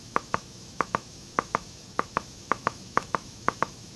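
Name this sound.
remote control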